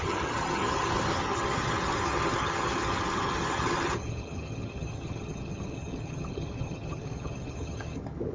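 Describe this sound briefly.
Ultrasonic cleaner running with stainless steel containers standing in its bath: a steady high hiss laced with many fine tones.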